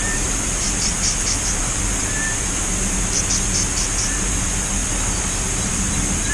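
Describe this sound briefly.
Insects chirring in dry bush: a steady high drone.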